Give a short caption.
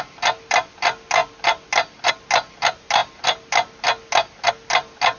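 Timer clock ticking steadily.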